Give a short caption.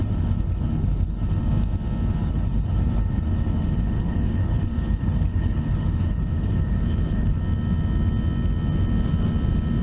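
Boeing 737-800's CFM56-7B turbofan engines at takeoff thrust, heard from inside the cabin during the takeoff roll. A loud, steady rumble mixed with runway rumble, with high steady whining fan tones over it.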